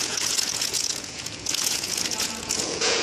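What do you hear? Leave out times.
Clear plastic film bags of packed leafy vegetables crinkling and rustling in irregular bursts as they are handled.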